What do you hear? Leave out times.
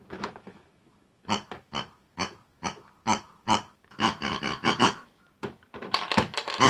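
Bursts of pig-like oinks and squeals voicing the toy pigs, in quick groups with short pauses between.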